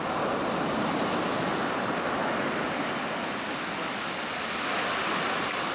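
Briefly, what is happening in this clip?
Black Sea surf breaking on a pebble beach.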